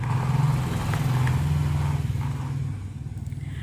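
Low, steady engine hum of a motor vehicle running in the background, fading away near the end.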